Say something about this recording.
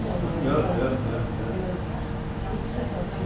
Soundscapes > Indoors
AMBRest Café Jelinek Restaurante Ambience Walla 02 Vienna
Noon Ambience at Café Jelinek Vienna recorded with Clippy EM272 in AB Stereo into ZoomF3